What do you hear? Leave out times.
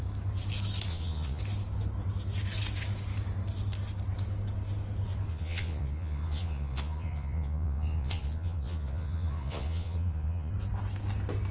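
Paper rustling and crisp crinkles as a small printed manual is handled and its pages are flipped, in many short irregular bursts over a steady low hum.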